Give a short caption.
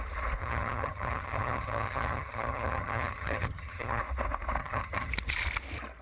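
Water rushing and splashing over a surfboard's nose and a board-mounted action camera in its waterproof housing, over a constant low rumble of wind and water on the housing.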